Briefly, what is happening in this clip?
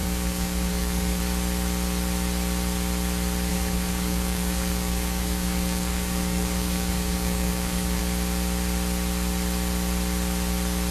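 Steady electrical mains hum with a stack of buzzing overtones over a constant hiss, unchanging throughout; no speech or other sounds come through.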